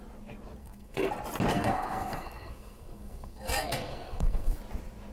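Bench handling noises: a few knocks, clicks and a scrape as a circuit board and its new 12-pin connector are handled and moved, the sharpest click a little before four and a half seconds in, over a faint steady hum.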